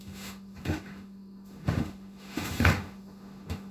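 A few short knocks and bumps of things being handled on a kitchen counter, about four in all, the loudest near three seconds in, over a steady low hum.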